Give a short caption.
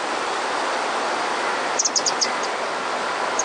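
Hummingbirds giving short, very high chip notes in scattered little clusters, over a steady background hum of insects.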